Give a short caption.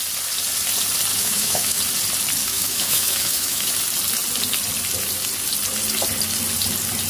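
Sliced onions sizzling in hot oil in a karahi, a steady frying hiss.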